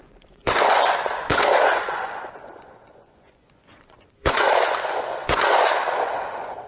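Four shots from an MP-155 semi-automatic shotgun, fired as two quick pairs about three seconds apart. Each shot rings out and echoes, dying away over a second or two.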